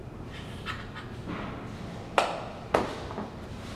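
A chimpanzee with her dolls at her mouth: soft breathy sounds, then two sharp smacks about half a second apart, the loudest sounds here.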